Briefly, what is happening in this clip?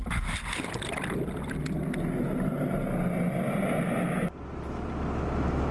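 Lobster boat's engine running steadily, with knocks and rattles from a wire lobster trap being handled on deck.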